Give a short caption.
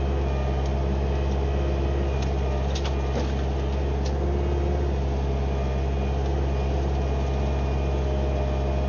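Gehl 4625SX skid steer's diesel engine running steadily under load, powering a Rut Mfg. 60-inch hydraulic brush cutter. A few sharp cracks of brush and sticks being cut break through here and there.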